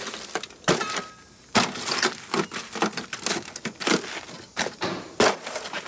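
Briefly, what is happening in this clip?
Rusted sheet-metal floor pan of a 1965 VW Beetle cracking and crunching as it is worked loose and pulled off: a long run of irregular sharp snaps and crunches.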